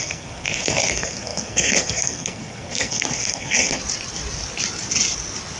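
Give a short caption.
Footsteps crunching and rustling through dry leaves, twigs and pine needles on a forest floor, with scattered sharp cracks.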